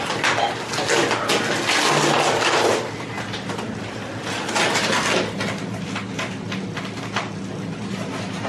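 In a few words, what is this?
plastic bag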